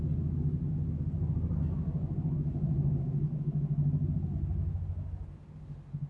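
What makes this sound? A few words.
rumble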